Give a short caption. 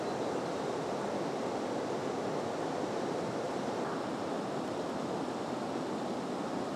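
Steady rush of flowing water, an even noise without breaks.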